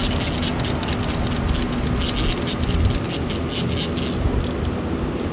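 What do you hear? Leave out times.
Fishing reel being wound in while a hooked trout is fought.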